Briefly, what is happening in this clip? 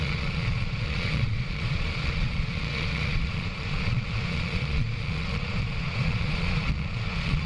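Single-seat racing powerboat running flat out, heard from on board.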